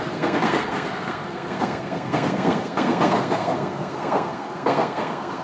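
Tobu 50090-series electric train heard from inside the car while running: a steady rumble with irregular clacks of the wheels over rail joints.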